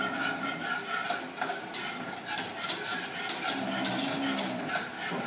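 A metal utensil stirring in a saucepan of heating milk, scraping and clicking irregularly against the sides and bottom of the pot.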